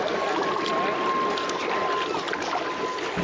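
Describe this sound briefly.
Shallow water running over sand in a beach runoff channel, a steady trickling with many small crackling splashes.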